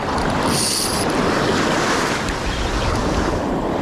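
Surf breaking and washing up the beach, with wind buffeting the microphone. A brief high hiss comes about a second in.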